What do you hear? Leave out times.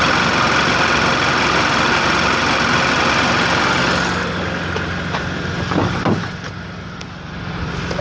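Hyundai i45's 2.4-litre GDi four-cylinder petrol engine running, first heard under the open bonnet.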